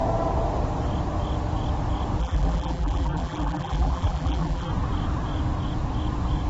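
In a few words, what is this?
insect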